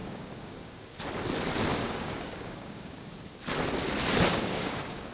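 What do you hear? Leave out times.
Ocean waves.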